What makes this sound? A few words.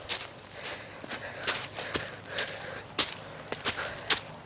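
footsteps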